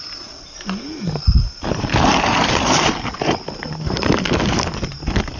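Woven plastic sack being handled and opened, its stiff fabric rustling and crinkling, loud and continuous from about two seconds in.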